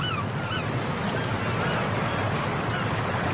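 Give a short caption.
Outdoor ambience fading in.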